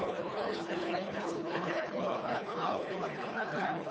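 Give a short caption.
Many voices talking over one another in a steady hubbub of chatter.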